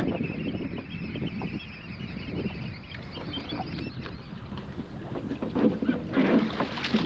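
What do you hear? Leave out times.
Water splashing and sloshing as a swimmer hauls himself back aboard a capsized, swamped plywood sailing skiff, in uneven surges.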